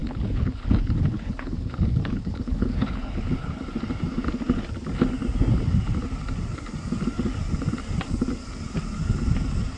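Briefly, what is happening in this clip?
A mountain bike's tyres rumbling over a dirt forest trail and its frame rattling, picked up by a handlebar-mounted camera, with wind on the microphone and frequent small knocks over bumps.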